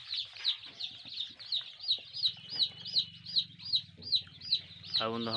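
A brood of young chicks peeping: a steady stream of high, arching chirps, about three or four a second, over a low steady hum.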